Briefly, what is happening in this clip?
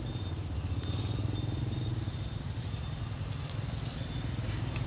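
An engine running steadily at a low pitch, with a few sharp clicks over it.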